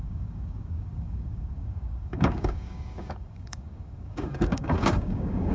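Power sliding door of a 2006 Honda Odyssey with its motor straining in a low hum as it pulls the shut door in too far, then clunking and whirring as the mechanism releases, with more clicks and clunks near the end. This is the fault the owner puts down to the latch assembly inside the door needing to be removed and lubricated.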